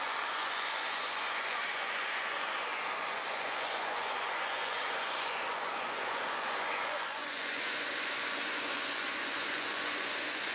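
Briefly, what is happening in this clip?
Airbus A350-900's Rolls-Royce Trent XWB turbofan engines running at taxi power as the airliner rolls past: a steady, loud jet hiss and whine.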